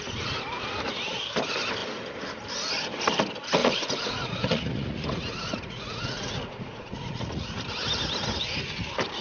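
Two radio-controlled monster trucks racing on dirt: their motors whine up and down in pitch over steady tyre-and-dirt noise, with a few sharp knocks about three and a half seconds in.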